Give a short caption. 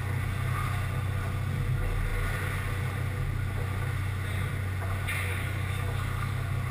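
Ice hockey rink ambience: a steady low hum under a handful of brief, faint knocks and clicks of play on the ice, such as sticks, puck and skates.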